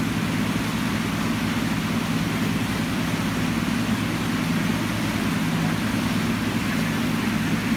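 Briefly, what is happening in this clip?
Boat motor running steadily at speed, with the rush of water churned up in its wake.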